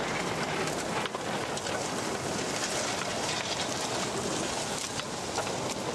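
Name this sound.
cane train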